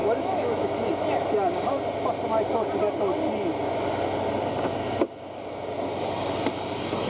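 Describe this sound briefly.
Indistinct overlapping chatter of several people over a steady low rumble.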